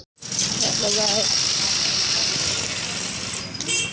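Steady engine and road noise heard from inside a moving vehicle, with a brief voice about a second in. The sound drops out for a moment just after the start.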